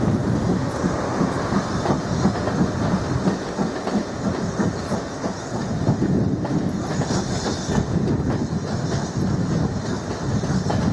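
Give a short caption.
A train of Royal Mail railway vans rolling past close by, their wheels clattering in a steady clickety-clack over the rail joints.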